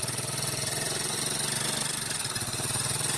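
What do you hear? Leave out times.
Yamaha Mio Soul's air-cooled single-cylinder four-stroke scooter engine idling steadily with a very rough mechanical clatter from the cylinder head and block. On teardown the cause proves to be a seized oil pump that left the head running dry.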